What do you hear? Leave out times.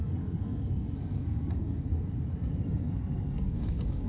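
Steady low rumble of an Airbus A330's engines and airflow heard inside the cabin during the landing.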